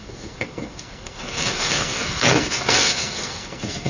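Handling noises at a work table: a short rustle, then a sharp clink or knock about two and a half seconds in, followed by more rustling.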